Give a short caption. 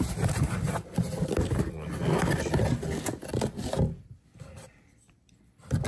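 A small cardboard shipping box being opened and its contents handled.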